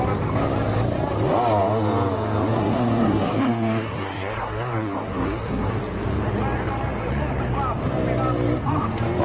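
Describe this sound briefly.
Sidecar motocross outfits racing on a dirt track, their engines revving up and down as they corner and accelerate past.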